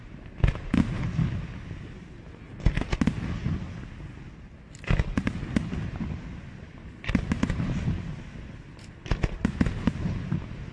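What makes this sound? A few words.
fireworks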